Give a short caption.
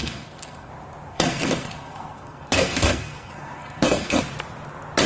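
A push broom swung again and again into a Volkswagen Beetle's window glass.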